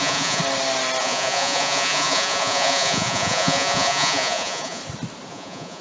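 Chainsaw held at high revs cutting out a branch. There is a brief dip about three seconds in, then it revs again and falls away about four and a half seconds in.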